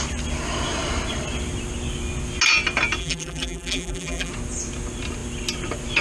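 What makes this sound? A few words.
hand tools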